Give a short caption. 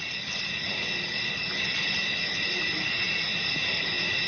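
Steady chorus of insects: several high, unbroken tones held together without a break.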